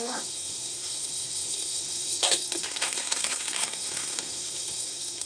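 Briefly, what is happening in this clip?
Sliced onions and green chillies sizzling steadily in hot oil in a pan.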